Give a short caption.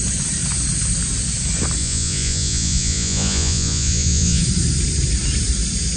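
Insects calling in a steady high hiss.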